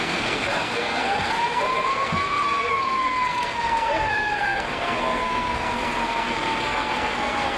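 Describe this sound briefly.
Steady drone of fire apparatus engines running at the scene.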